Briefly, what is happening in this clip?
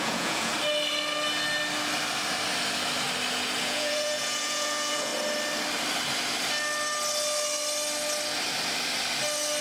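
CNC router spindle running at high speed and cutting a wood panel.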